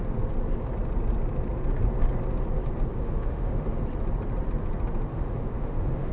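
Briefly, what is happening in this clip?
Car engine and road noise heard from inside the cabin as the car accelerates.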